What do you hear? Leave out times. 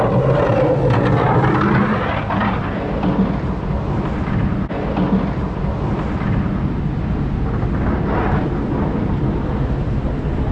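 Pickup truck engine running while the truck drives slowly.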